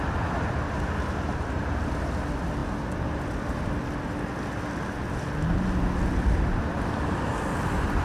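Steady outdoor rumble of wind buffeting the microphone, with the faint steady hum of a motor whose pitch steps up about five and a half seconds in, where the noise briefly gets louder.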